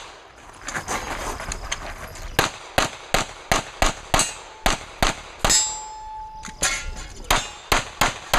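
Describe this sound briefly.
Pistol shots fired in quick strings during a practical shooting stage.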